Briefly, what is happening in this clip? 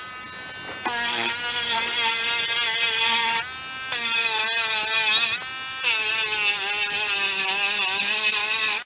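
Dremel rotary tool with a small sanding disc on a mandrel spinning up and running as a high, steady whine while sanding the carved wooden rim of a bowl. The whine breaks and shifts in pitch a couple of times as the disc works the wood.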